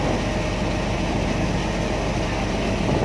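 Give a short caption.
River ferry's engine running steadily under way, an even drone that holds without change.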